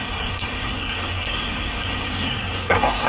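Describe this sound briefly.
Sharp clicks and knocks of small magnets and metal pieces being handled, snapped together and set down on a tabletop.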